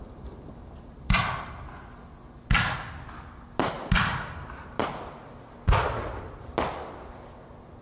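Fireworks going off: seven sharp booms at uneven intervals of roughly a second, each trailing off in a long echo.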